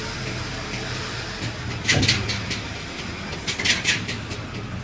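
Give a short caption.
Isuzu NPR crane truck's diesel engine running low and fading, with several sharp mechanical clicks and clunks.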